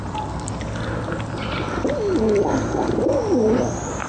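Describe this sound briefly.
Feral rock pigeons cooing in low, wavering phrases.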